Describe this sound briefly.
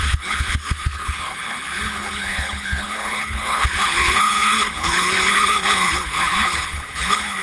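Motocross bike engine revving up and down again and again through the gears at racing speed, heard from a helmet-mounted camera with heavy wind buffeting on the microphone.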